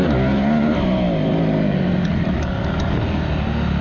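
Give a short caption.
Motocross bike engine heard close up while ridden hard. Its pitch climbs through each gear and drops back at every shift.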